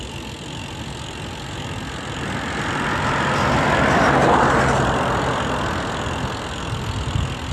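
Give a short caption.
Bicycle freewheel ticking steadily as the rider coasts, over wind and road noise.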